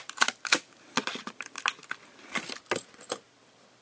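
Clear plastic blister of a diecast toy car's blister card being pried and peeled away from the cardboard: a run of sharp crackles and clicks that stops about three and a half seconds in.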